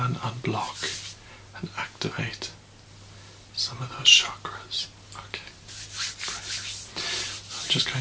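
A man whispering close to the microphone in short, broken phrases.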